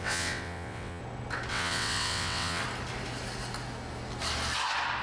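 A 14-inch flat drywall trowel scraping across a ceiling as it spreads a thin skim coat of pre-bed joint filler: a short stroke near the start, a longer one about one and a half seconds in, and the loudest near the end, over a low steady hum.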